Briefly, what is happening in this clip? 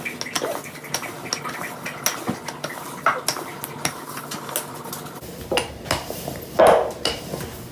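Wooden rolling pin rolling out bread dough on a stone countertop, with irregular sharp knocks and taps against the counter as the pin is worked, set down and picked up, and the dough is lifted and flipped.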